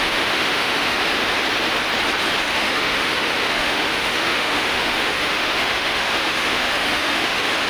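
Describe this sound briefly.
Oxy-acetylene welding torch flame hissing as it heats an aluminium motorcycle crankcase.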